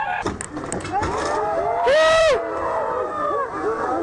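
A group of people in a lake shouting and laughing, with a few sharp knocks and splashes in the first second. About two seconds in, a woman lets out a loud, high scream that falls away at the end.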